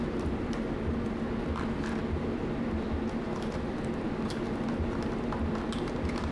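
Hands cracking and peeling boiled crawfish and blue crab shells: scattered sharp cracks and wet squishing, the loudest crack near the end, over a steady low hum.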